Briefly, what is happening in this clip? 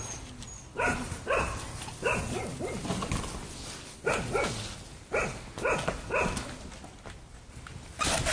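Puppies yapping in short, high barks while they play, often in quick runs of two or three.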